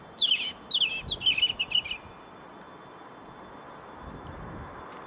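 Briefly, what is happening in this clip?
European robin singing.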